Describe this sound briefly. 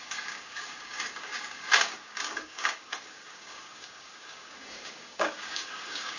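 Spiral auger bit in a hand brace boring into a softwood board. It starts with scattered clicks and creaks.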